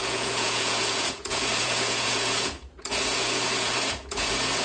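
Food processor pulsed four times, its motor whirring in bursts of about a second each with short pauses between, the last burst shorter, as it chops basil, pine nuts, Parmesan and garlic into pesto.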